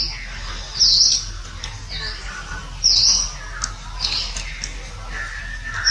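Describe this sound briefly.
A small bird chirping over and over.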